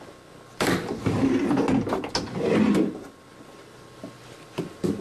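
A door being opened and shut: a sharp knock about a second in, a couple of seconds of rattling and scraping, then a few clicks and a louder knock near the end.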